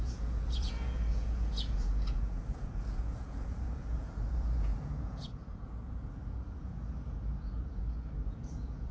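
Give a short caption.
Eurasian tree sparrows giving a few short, scattered chirps over a steady low rumble.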